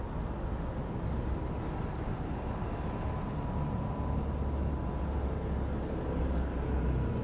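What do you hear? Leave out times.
Steady city street traffic: cars and buses running along a wide avenue, with a thin steady whine running through the noise.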